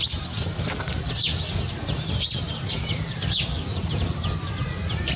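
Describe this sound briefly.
Birds chirping.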